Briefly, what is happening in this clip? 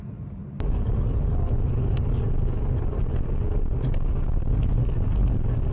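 A car's engine pulling and rising steadily in pitch over a low rumble.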